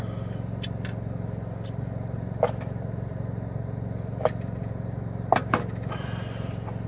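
Scattered clicks and light knocks of a rice cooker's inner pot, housing and utensils being handled, over a steady low hum. The loudest knocks come about two thirds of the way through and near the end, as the rice cooker housing is picked up.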